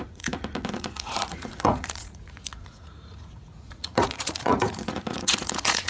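A knife scratching and clicking at a small plastic trading-card pouch, with one sharp click near two seconds in. After a short pause, the crinkly pouch is torn open by hand with a dense crackling.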